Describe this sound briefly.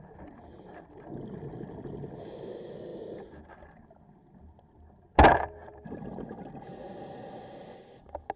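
Underwater audio through a camera housing.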